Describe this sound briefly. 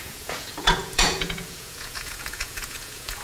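Egg handling: a few light clicks and knocks as eggs are taken from a paper carton and one is cracked against the rim of a nonstick skillet and pulled open over the mushrooms.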